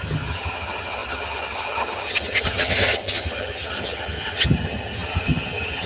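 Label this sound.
pressure sprayer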